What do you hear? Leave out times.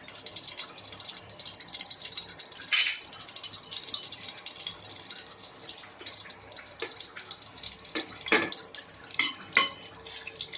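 Whole spices (cinnamon sticks, cloves, cardamom pods) crackling and sizzling in hot oil in an aluminium pressure cooker, with a few louder pops.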